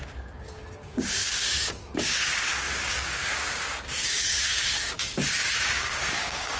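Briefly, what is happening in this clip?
A soft felt-edged squeegee rubbing and scraping across an air-release vinyl wrap sheet as it is pressed down onto the hood, in long sweeping strokes.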